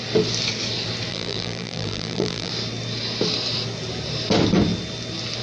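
Wooden spatula stirring rice in a pot, with a few light knocks, then several sharp louder knocks of the spatula against the pot near the end.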